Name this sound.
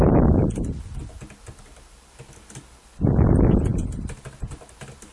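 keyboard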